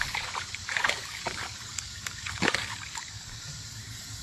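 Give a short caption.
A steady low hum.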